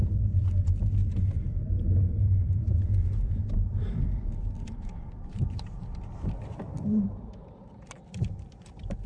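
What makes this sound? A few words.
car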